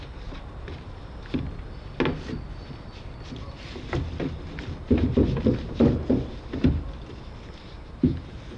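Scattered knocks and thumps, most of them bunched about five to seven seconds in, from a small trimaran and its aluminium crossbeams being handled into the water at a dock.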